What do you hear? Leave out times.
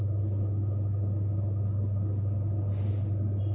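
Steady low electrical hum with machine noise under it.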